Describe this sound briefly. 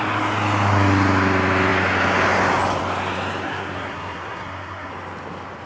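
A vehicle passing by.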